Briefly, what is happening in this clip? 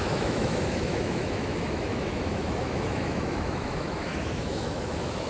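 Ocean surf breaking and washing up a sandy beach, a continuous rushing that swells and eases, with wind rumbling on the microphone.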